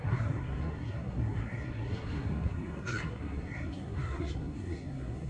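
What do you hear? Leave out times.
Birds calling: a scatter of short, curved chirps and calls over a steady low rumble.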